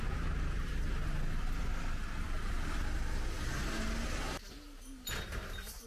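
Street traffic: a motor vehicle running close by with a loud, steady low rumble, cut off suddenly near the end by a quieter indoor room.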